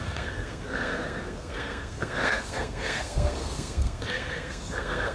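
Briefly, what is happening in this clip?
Blue Staffordshire Bull Terrier breathing hard through its nose as it plays with a plush teddy bear.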